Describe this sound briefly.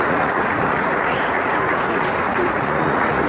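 Crowd applauding steadily, a dense, even clapping that neither builds nor fades.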